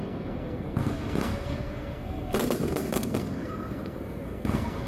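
Aerial fireworks shells bursting overhead: a string of sharp bangs at uneven spacing, with a quick cluster of several in the middle and one more near the end.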